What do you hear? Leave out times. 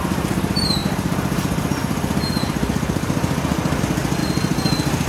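A small engine running steadily, with a fast even pulsing, and a few short high chirps over it.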